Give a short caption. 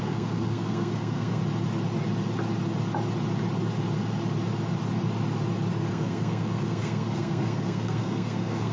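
A steady low mechanical hum, even and unchanging, with a few faint scrapes and clicks of a wooden spatula stirring food in a nonstick wok.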